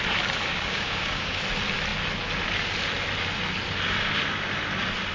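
A vehicle engine running steadily with a low hum, under a steady hiss of tyre and road noise on a muddy dirt track.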